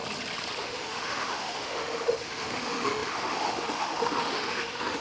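Water running and splashing over a plucked turkey as it is washed.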